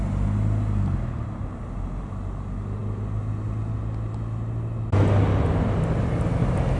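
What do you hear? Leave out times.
A line of modern MINI cars drives slowly past one after another, their petrol engines running at low revs with the revs rising and falling as each one pulls through.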